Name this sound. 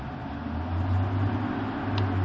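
traffic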